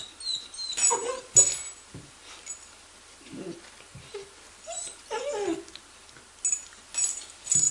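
A German Shepherd puppy whimpers in short high whines and mouths a plush toy, with scuffling, rustling and a few sharp clicks.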